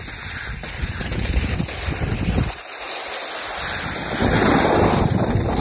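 Wind gusting over the microphone, a rumbling hiss that falls away briefly about two and a half seconds in and then comes back stronger near the end.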